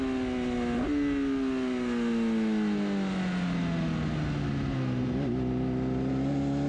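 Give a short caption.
Sportbike inline-four engine running at high revs. Its pitch climbs slowly and falls back several times as the throttle is worked, with a few sharp breaks in the pitch along the way.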